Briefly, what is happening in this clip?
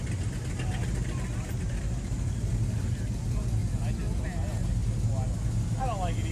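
Lamborghini V12 engine idling steadily.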